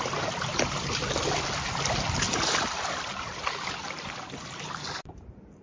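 Lake water rushing and splashing along the hull of a moving boat, with a hand trailing through the wake. It eases off about three seconds in and cuts off suddenly near the end, leaving a much quieter background.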